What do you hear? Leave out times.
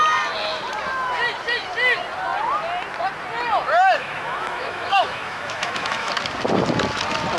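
Shouting from sideline spectators and coaches at a youth football game.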